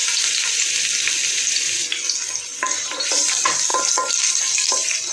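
Chopped garlic sizzling in hot oil in a stainless steel wok, a steady high hiss. From about two and a half seconds in, a wooden spatula stirs it, knocking and scraping against the wok with brief ringing taps.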